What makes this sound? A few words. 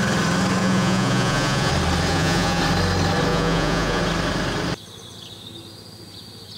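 vehicle engine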